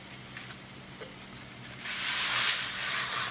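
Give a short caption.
Bacon, onion and white wine sizzling in a frying pan beside a pot of boiling water, over a steady low hum.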